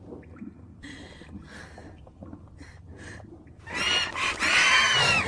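Dragon creature sounds over a low rumble: soft chirps and squeaks from about a second in, then a loud, shrill screeching call that rises and falls in pitch near the end.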